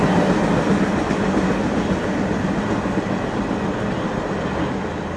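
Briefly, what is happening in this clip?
CSX freight train rolling away down the track, a dense rumble of wheels and cars with a steady low hum, slowly fading.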